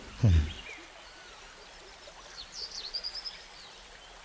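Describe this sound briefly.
Outdoor ambience.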